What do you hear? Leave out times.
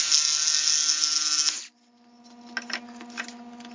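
Ryobi cordless jigsaw sawing through a soft cedar board. It runs in four stretches.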